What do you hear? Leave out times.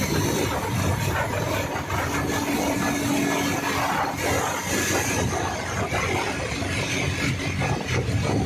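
Steady road, wind and engine noise of a vehicle driving along a city road, heard from on board.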